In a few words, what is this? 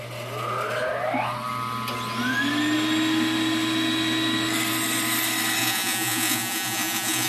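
bandsaw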